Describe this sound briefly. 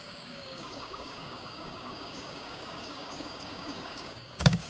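Machete blade striking split bamboo strips and stakes.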